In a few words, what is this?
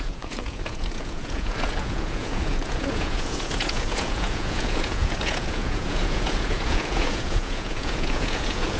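mountain bike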